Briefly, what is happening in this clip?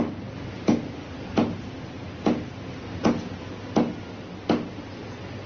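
A butcher's cleaver chopping through mutton ribs on a wooden log block.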